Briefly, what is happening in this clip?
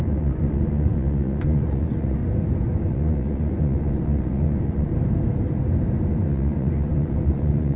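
Steady cabin roar inside an Airbus A321 airliner on its descent to land: engine and airflow noise, heavy and low, with a faint steady hum above it.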